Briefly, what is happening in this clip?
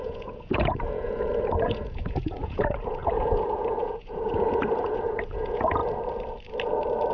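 Muffled underwater sound picked up by a camera held below the surface.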